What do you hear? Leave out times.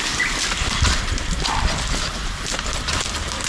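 Footsteps on a concrete footpath, a string of sharp clicks over a low rumble that swells now and then.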